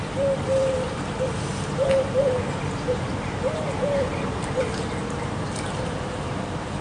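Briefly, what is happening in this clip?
Shallow river water running steadily.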